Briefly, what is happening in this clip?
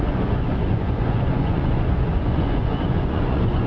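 Steady rumble of road and wind noise inside a moving car.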